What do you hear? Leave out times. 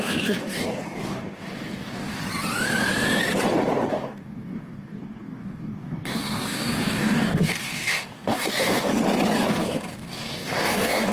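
Losi LMT radio-controlled monster truck running on a 2S LiPo battery: its brushless electric motor whining up and down with the throttle over the scrabble of its tyres on loose dirt. It comes in several loud runs with short lulls between.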